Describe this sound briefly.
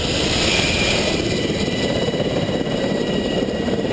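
Turbine helicopter's engines and main rotor running steadily at close range, with a thin high whine over the dense mechanical noise.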